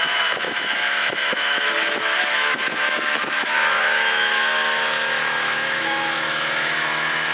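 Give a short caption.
Turnigy G-46 brushless outrunner motor driving a propeller on a thrust stand.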